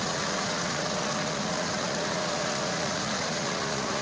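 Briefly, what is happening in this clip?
Boeing B-29 Superfortress's Wright R-3350 radial piston engines running loud and steady, propellers turning.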